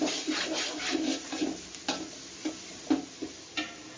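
Long metal spoon stirring and scraping against the inside of a large aluminium pot of onions and whole spices frying in oil, with a sizzle under it. The scrapes come quickly at first and slow to a few separate strokes after about two seconds.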